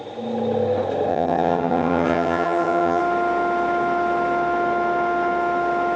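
Belt grinder motor spinning up: a whine that rises in pitch for under a second, then settles into a steady pitched whine at full speed.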